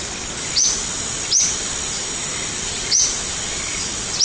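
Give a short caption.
Forest ambience: a steady high-pitched insect drone.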